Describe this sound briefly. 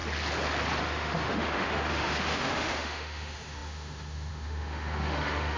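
Small waves breaking and washing up a sandy beach.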